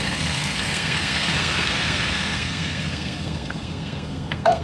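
Beef broth poured into a hot frying pan of leftover butter, oil and beef fat, deglazing it: a loud hiss and sizzle as the liquid hits, strongest in the first two seconds and fading away. A couple of short knocks near the end.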